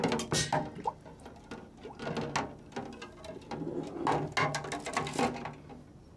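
Kitchen brewing gear being handled: a string of scattered knocks and clinks from a metal sieve, a plastic funnel and a glass jug, with one sharp knock about half a second in and another about two-thirds of the way through.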